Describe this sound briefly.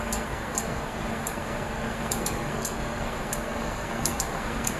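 Computer mouse buttons clicking: about a dozen short, sharp clicks, several in quick press-and-release pairs, over a faint steady hum.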